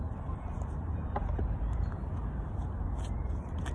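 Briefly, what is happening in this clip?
Crows cawing now and then over a steady low outdoor rumble, with a few faint clicks from a deck of cards being handled and split.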